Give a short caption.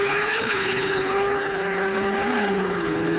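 Speedcar Wonder buggy's engine running at high revs as it drives round a dirt track. It holds a steady high note, with the pitch dipping and recovering a couple of times.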